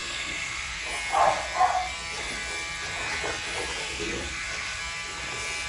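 A cordless pet nail grinder buzzing steadily while a French Bulldog's nails are ground. About one and a half seconds in, the dog gives two short cries close together.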